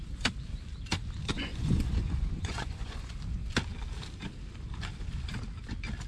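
Irregular sharp knocks and clicks, roughly one every half second to a second, over a steady low rumble.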